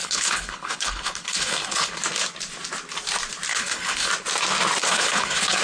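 Packaging crinkling and rustling as transfer sheets are pulled out of a box by hand, a string of irregular crackles that gets busier and louder in the second half.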